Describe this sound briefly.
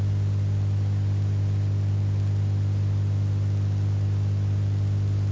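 Steady low electrical hum under a constant hiss, with no sound from the scene itself, as the footage is silent.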